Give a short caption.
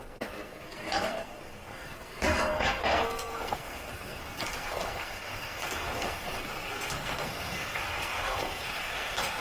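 Eggplant pieces sizzling in hot oil in a metal kadhai on high heat, with metallic clinks and clanks as a steel plate lid is handled and the pieces are turned with steel tongs against the pan.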